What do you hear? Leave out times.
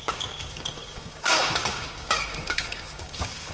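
Badminton doubles rally.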